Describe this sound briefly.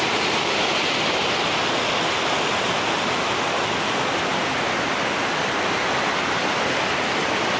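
Steady rushing noise of running water.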